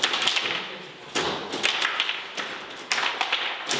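Foosball game: the ball and the plastic players on the rods clacking against each other in several quick, irregular bursts of knocks.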